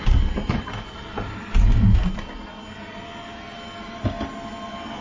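Robot vacuum cleaner running, a steady whir from its suction fan and brushes as it works along the wall into a corner. A couple of dull knocks stand out, one just after the start and a louder cluster about two seconds in.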